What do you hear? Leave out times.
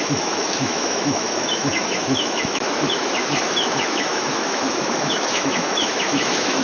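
Forest ambience: insects droning on one steady high note over an even rushing background.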